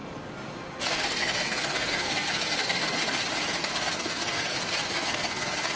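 Electric shaved-ice machine grinding ice: a steady grinding noise that starts suddenly about half a second in while a hand presses down on the top of the machine.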